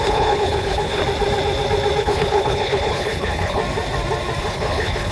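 Compact lathe spindle motor running with a drill bit in its chuck, boring into a hand-fed aluminum part: a steady whine that turns into a quick pulsing a little past halfway.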